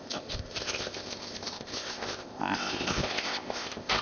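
Hands working a small cardboard box open: cardboard flaps scraping and rubbing, with scattered clicks and rustles, busiest about two-thirds of the way through.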